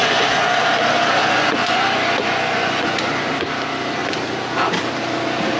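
Footsteps in sandals climbing wooden stairs and walking onto a wooden deck, sharp steps about every two-thirds of a second over a steady hiss.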